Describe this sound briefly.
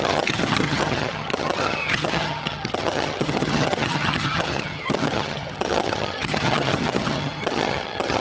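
Fireworks display: a dense, unbroken barrage of bangs and crackling bursts from aerial shells.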